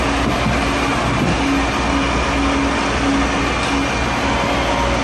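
Steady low household hum with a faint tone pulsing in short even dashes, and a few light clicks about a second and a second in as a plug and thin light wiring are handled.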